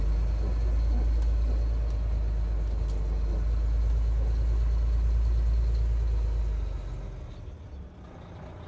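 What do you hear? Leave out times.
Fire engine's diesel engine running, heard from inside the cab as the truck pulls out and gets under way.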